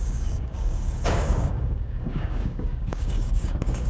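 Chalk scraping on a blackboard as a long curved brace is drawn in a few strokes, the strongest about a second in, with small ticks of the chalk against the board.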